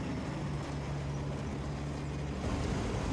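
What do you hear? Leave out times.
Diesel semi truck (Western Star 4964) pulling an end-dump trailer.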